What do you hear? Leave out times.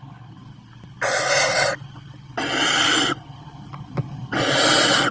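Barn owl chicks giving their rasping, hissing 'snoring' calls, the nestlings' food-begging call.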